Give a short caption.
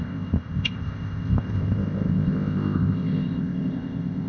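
Road traffic heard from a moving bicycle: motorcycles and other motor vehicles running past.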